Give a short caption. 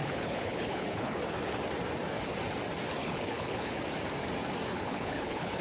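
Small songbirds chirping repeatedly over faint creek water and a low steady hum.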